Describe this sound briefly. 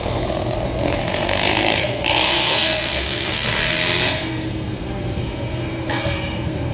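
Reed-ported two-stroke motorized-bicycle engine on an unmuffled expansion pipe.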